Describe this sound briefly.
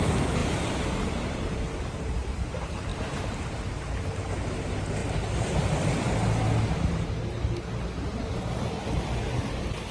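Sea waves washing in, with wind on the microphone.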